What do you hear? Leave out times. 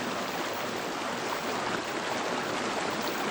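Steady rushing water of a stream: an even hiss with no separate splashes or other events.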